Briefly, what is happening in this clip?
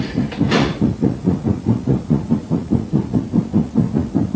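Steam locomotive working hard up a steep bank, its exhaust beats coming in a steady rhythm and growing louder as it approaches.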